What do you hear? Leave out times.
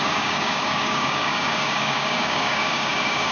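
Excavator diesel engines running steadily at a constant speed.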